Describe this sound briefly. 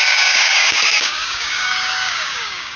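Electric angle grinder fitted with a chainsaw attachment, whining steadily as it cuts through a mango trunk.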